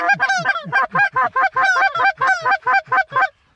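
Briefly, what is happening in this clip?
Cackling-goose calls: a rapid, continuous string of high-pitched yelps and clucks, broken by a few brief pauses.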